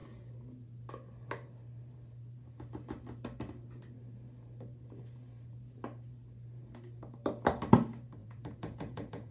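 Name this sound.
plastic cup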